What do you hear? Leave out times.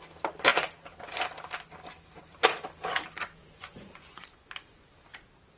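Irregular clicks, taps and knocks of plastic housing parts and tools being handled while a Craftsman chainsaw is taken apart and its top cover lifted off, with a few sharper knocks among quieter rattling.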